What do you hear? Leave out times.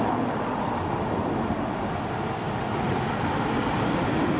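Steady road traffic noise, with cars passing one after another in slow swells.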